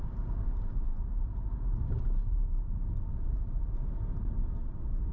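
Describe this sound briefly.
Steady low road and engine rumble of a car driving along, heard from inside the cabin.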